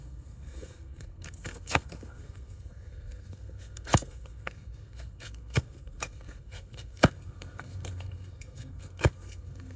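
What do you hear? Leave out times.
Donkey hoof being trimmed: sharp, irregular snips and cracks as pieces of thick, overgrown hoof horn are cut away, about a dozen over the stretch.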